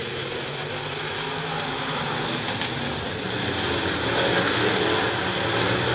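A pack of dirt late model race cars running flat out with their V8 engines, a dense blended engine noise that grows louder from about halfway through.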